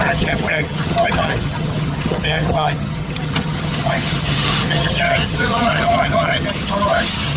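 Several people talking and calling at once among a market crowd, over a continuous low rumble.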